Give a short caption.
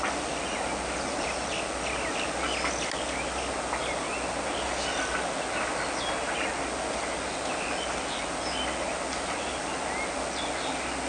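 Scattered short bird chirps over a faint steady outdoor background noise, with a few sharp clicks.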